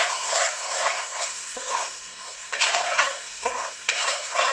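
Onions and tomato puree sizzling in an aluminium pan while a metal spoon stirs and scrapes through them in repeated strokes.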